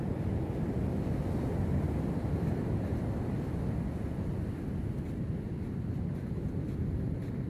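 Steady wind noise buffeting the microphone, mixed with the wash of surf on a sandy beach.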